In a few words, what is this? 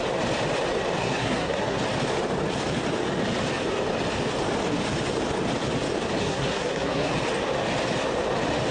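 freight train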